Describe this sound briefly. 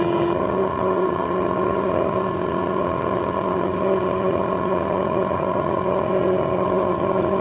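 ASUS X543UA laptop's cooling fan running flat out with a steady, many-toned whine that the owner likens to a jet engine.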